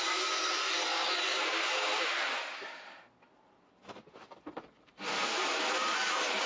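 Electric jigsaw cutting a hole in a sheet-metal panel. The saw stops about two and a half seconds in, there are a few knocks and clicks as the saw and panel are moved, and it starts cutting again about two seconds later.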